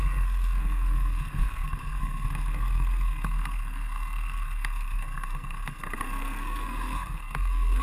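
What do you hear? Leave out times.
2001 KTM 200 EXC two-stroke dirt bike engine running under way.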